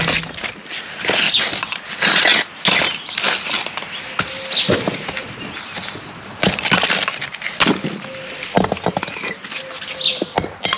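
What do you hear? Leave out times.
Clay bricks clattering and knocking against one another as an old brick garden wall is pulled down, in irregular clusters of hard knocks.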